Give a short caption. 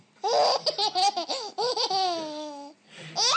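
A baby laughing hard in repeated bouts: quick strings of laughs broken by short pauses.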